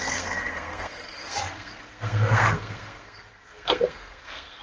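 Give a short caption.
Handling noises from a white foam cooler being brought over and set up.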